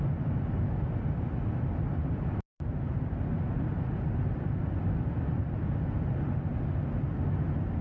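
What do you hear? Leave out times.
Steady airliner jet-engine drone, an even low rumble and hiss heaviest in the bass.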